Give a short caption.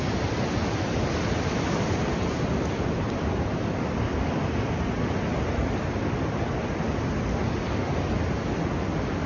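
Ocean surf breaking offshore and washing up the beach, heard as a steady, unbroken rush of water.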